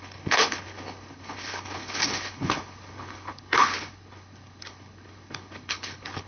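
Plastic shrink-wrap crinkling and rustling as a Blu-ray case is unwrapped and handled, with two sharp clicks, about half a second in and, louder, near four seconds in.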